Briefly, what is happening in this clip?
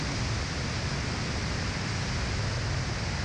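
Steady rush of wind over a camera mounted outside an Aeroprakt A22 light aircraft in flight, with the low drone of its engine and propeller underneath. It stays even throughout, with no changes in power.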